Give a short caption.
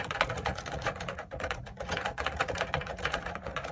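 Continuous typing on a JUKI Celavi FK212-JS keyboard with Topre Hipro electrostatic-capacitive switches and 25 g domes, a steady stream of keystrokes, picked up by an iPhone 12 Pro microphone.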